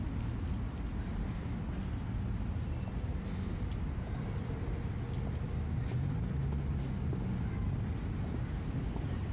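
City street traffic noise: a steady low rumble of passing vehicles, with one engine getting louder and changing pitch from about six seconds in.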